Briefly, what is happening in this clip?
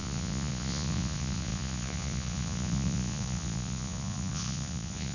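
A steady low mechanical rumble, like an engine idling, under a constant high-pitched insect drone.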